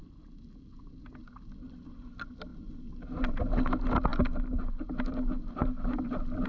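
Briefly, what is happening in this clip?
Underwater noise as heard through a freediver's camera housing.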